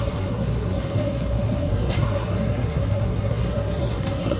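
Steady low drone of the Express Bahari 2F fast ferry's engines running underway, heard inside the passenger cabin, with a constant hum tone over the rumble.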